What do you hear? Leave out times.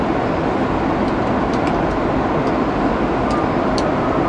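Steady background rumble with a few faint small clicks and no voices.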